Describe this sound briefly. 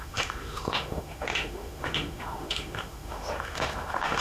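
Close eating sounds of people eating luchi and chicken curry by hand: chewing and biting with many short clicks.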